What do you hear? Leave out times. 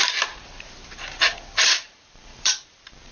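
Sharp metallic clicks and clacks at irregular intervals, some in quick clusters, from working the reassembled AR-15's charging handle and bolt by hand.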